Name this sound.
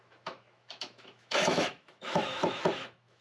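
cordless drill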